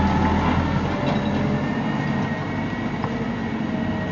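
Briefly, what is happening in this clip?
Belarus MTZ 952.3 tractor's diesel engine working under load as it pulls a forestry trailer through mud.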